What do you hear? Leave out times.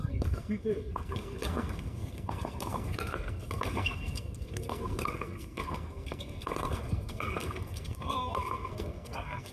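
Pickleball paddles striking a plastic ball, sharp pops at irregular intervals through rallies, with voices and a low rumble underneath.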